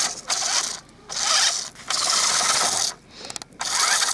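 Toy radio-controlled monster truck's electric motor and gears whirring in short on-off bursts as the throttle is pulsed. The wheels spin at the water's edge without getting the truck moving.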